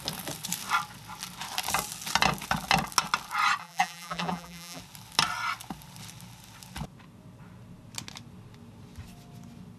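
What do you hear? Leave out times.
Wooden chopsticks rapidly whisking beaten eggs in a glass measuring cup, a quick run of clicks against the glass.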